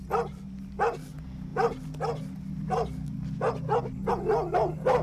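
A dog barking repeatedly: about a dozen short barks, coming quicker toward the end, over a steady low hum.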